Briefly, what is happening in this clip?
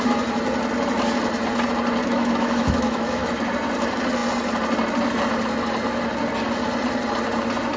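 Vertical bandsaw running steadily while its blade cuts through a hardwood board for an axe handle.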